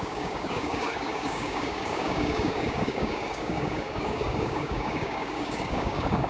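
Indian Railways passenger train running steadily, its wheels running on the rails, heard from right alongside the moving coach.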